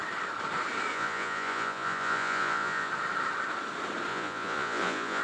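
Steady rush of wind over a helmet-mounted camera on a moving motorcycle, with the bike's engine running underneath.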